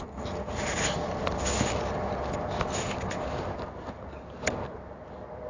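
Handling noise from a handheld camera: hands rubbing and scraping on the body, with a few light clicks, the sharpest about four and a half seconds in.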